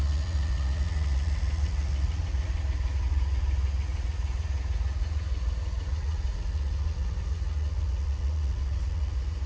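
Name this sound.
car engine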